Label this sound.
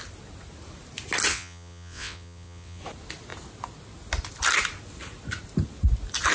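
plastic mould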